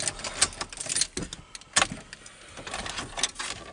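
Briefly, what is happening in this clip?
Keys jingling on the ignition key ring, with irregular small clicks as the column gear shift lever is moved.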